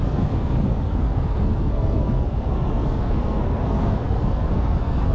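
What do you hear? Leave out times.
Steady wind rumble buffeting the microphone, heaviest in the low end, with no break or change.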